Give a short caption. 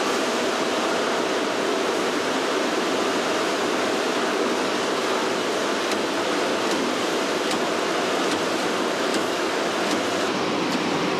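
Steady machinery noise from a cereal-bar production line: a dense, even hiss with a faint underlying hum.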